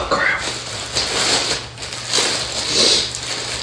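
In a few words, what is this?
bag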